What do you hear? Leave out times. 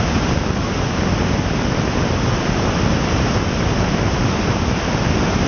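Steady rush of wind over a camera mounted outside on the tail of a Piper Tomahawk in cruise flight, a loud even noise that masks any engine sound.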